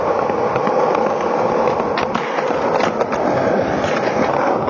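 Skateboard wheels rolling over rough concrete: a steady grinding rumble scattered with frequent clicks and clacks.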